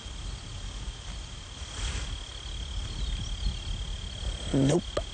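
Crickets trilling steadily at one high pitch over a low rumble. About five seconds in, a man briefly says a short word.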